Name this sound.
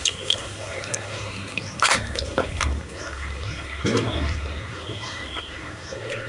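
water splashing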